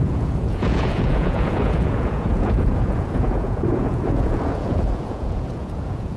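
Thunder: a sharp crack about a second in, then a low rumble that rolls on for several seconds and dies away, over steady rain.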